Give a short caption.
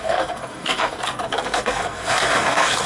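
Handling noise from board game components and packaging being unpacked.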